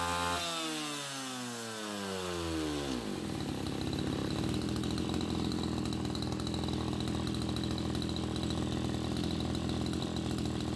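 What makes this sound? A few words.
brush cutter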